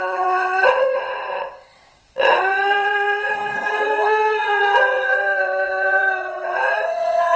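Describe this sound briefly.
Two dogs howling together in long, drawn-out howls, one voice holding steady while the other slides upward in pitch.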